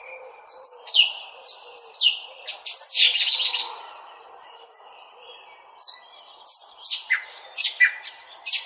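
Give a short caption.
Small birds chirping and calling in quick runs of short, high notes with brief pauses between them.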